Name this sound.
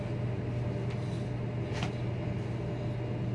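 hum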